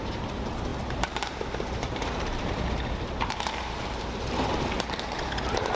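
Sharp racket strikes on a shuttlecock during a badminton rally, a few spaced clicks over the steady noise of an arena crowd. The crowd noise swells near the end as the rally reaches its finish.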